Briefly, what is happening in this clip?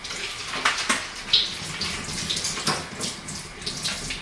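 Kitchen tap running into a stainless-steel sink, the stream splashing irregularly as cherry tomatoes are rinsed under it by hand.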